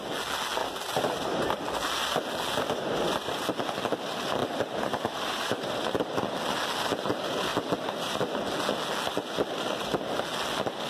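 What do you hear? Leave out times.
Firecrackers and fireworks going off at street level in a dense, continuous barrage of cracks and pops.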